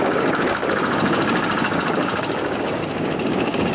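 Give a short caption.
Single-cylinder diesel engine of a walk-behind hand tractor running steadily under load while tilling a flooded rice paddy, a fast, even knocking beat.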